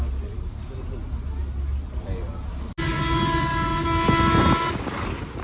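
Low, steady engine rumble inside a moving bus. About three seconds in the sound cuts off abruptly, and a loud vehicle horn then sounds steadily for about two seconds over road noise.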